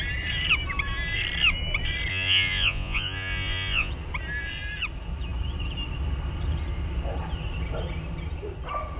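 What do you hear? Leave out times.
Falcon chicks calling from the nest.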